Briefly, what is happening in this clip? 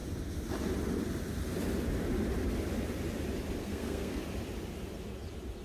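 Ocean surf.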